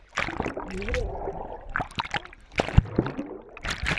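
Sea water splashing over an action camera as it is dunked in and out of the surf: a run of sharp splashes, with muffled stretches while the camera is under the water.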